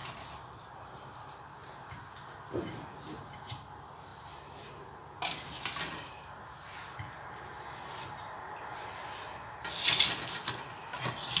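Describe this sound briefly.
Scattered light clinks and clatters of metal tongs against a metal bowl and a ceramic plate as fried chicken wings are lifted and set down, over a steady high chirring of crickets.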